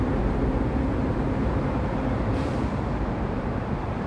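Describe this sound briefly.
Busy city-street traffic, with city buses and cars driving past close by: steady engine hum and tyre rush.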